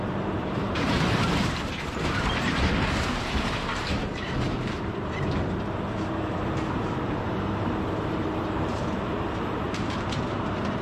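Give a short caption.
Engine and hydraulics of a scrap grapple loader running steadily, with a constant droning hum.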